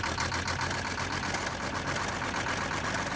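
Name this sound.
diesel engine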